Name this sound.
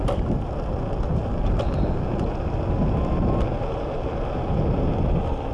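electric scooter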